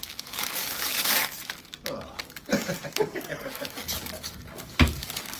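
Wrapping paper being torn and crumpled off a cardboard gift box, in rough ripping bursts, with a single sharp thump a little over four and a half seconds in.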